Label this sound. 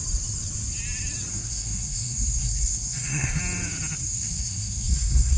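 sheep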